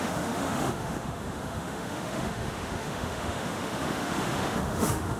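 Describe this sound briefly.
A rocky river's water rushing over small falls and ledges into foamy pools.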